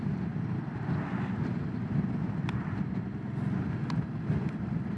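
Motorcycle engine and riding wind heard on board while underway, a steady drone with a couple of faint clicks.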